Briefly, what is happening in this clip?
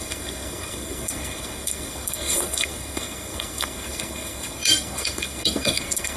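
Metal spoon clicking and scraping against a ceramic plate, with soft chewing between the clicks.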